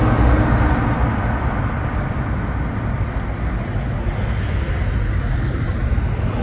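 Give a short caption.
Articulated truck driving past, a steady low engine and tyre rumble.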